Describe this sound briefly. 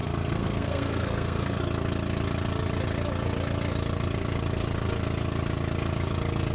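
Engine of a motorized outrigger bangka running steadily while the boat moves, with a fast, even chugging beat.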